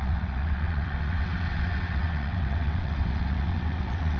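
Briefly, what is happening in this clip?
Freight train hauled by a locomotive approaching on the station track: a steady low engine hum with wheel and rail noise, growing louder as it draws closer.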